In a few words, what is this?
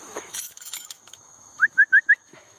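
whistle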